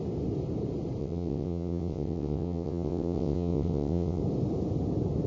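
Ocean surf: a steady low rumble of breaking waves, swelling slightly about three and a half seconds in.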